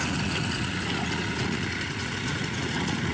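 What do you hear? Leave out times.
Diesel engine of a farm tractor running under load as it pulls a loaded trailer.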